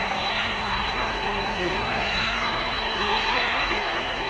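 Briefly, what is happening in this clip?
Jet engines of a Boeing 747-400 freighter taxiing past.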